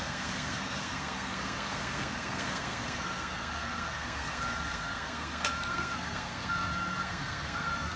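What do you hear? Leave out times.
Semi truck's diesel engine running steadily while its hydraulic hoist raises a half-round end-dump trailer body.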